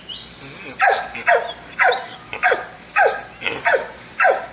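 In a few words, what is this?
dog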